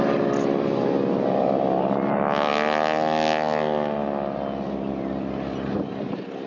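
Boeing Stearman biplane's radial engine and propeller droning in flight. The drone is loudest about two and a half to three and a half seconds in, where its pitch swells up and falls back, and then it fades a little.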